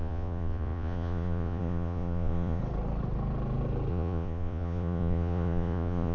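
Motorcycle engine running steadily while riding, a low hum under a steady rushing noise.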